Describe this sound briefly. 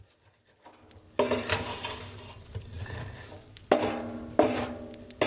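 Fuel being loaded by hand into an old steel wood stove through its open firebox door.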